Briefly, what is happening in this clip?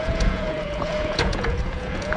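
Electric mountain bike's drive motor whining steadily under load on a climb, its pitch wavering slightly, over a low rumble, with a couple of sharp clicks.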